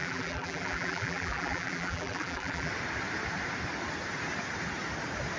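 Steady rush of water falling at Aharbal waterfall, an even unbroken roar.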